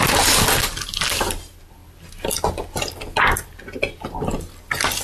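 Pages of a hardcover picture book being handled and turned: paper rustling for about a second, then a few separate sharp clicks and taps.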